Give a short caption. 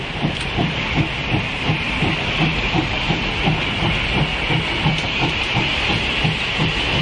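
German 2-10-0 freight steam locomotive pulling away under load.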